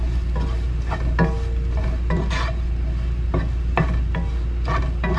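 Wooden spatula scraping and stirring crumbled plant-based ground beef (Beyond Beef) in a nonstick frying pan as it fries with a light sizzle, mixing in the salt and pepper. The strokes are irregular, about two a second, some with a brief ring from the pan, over a steady low hum.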